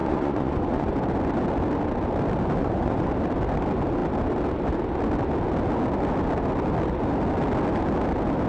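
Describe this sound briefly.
Motorcycle cruising at steady highway speed: a loud, steady rush of wind noise on the bike-mounted microphone, with the engine's drone underneath and no change in pace.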